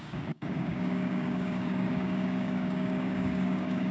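A steady low hum with several fixed pitches, coming through a voice-chat call. It follows a brief total audio dropout about half a second in.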